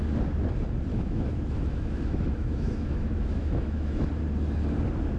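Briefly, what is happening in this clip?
Bass boat running at speed: heavy wind rushing over the microphone, with the outboard motor's steady low drone and water noise beneath.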